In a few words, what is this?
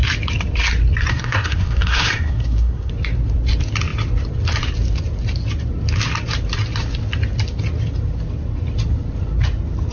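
slime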